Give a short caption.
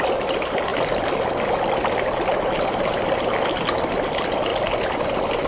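Gentle, steady trickle of running water for a bath.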